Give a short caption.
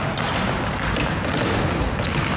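A string of sharp knocks and thuds from a futsal ball being kicked and bouncing, mixed with players' running feet on a wooden gym floor, in the echo of a large sports hall.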